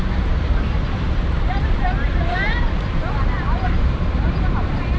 桃園藝文廣場, Taoyuan Dist., Taoyuan City - In the square
Traffic sound, In the square, Construction sound
Taoyuan City, Taiwan